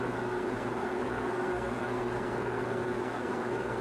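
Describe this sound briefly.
Steady hum and hiss of running lab equipment, with a few constant tones held throughout.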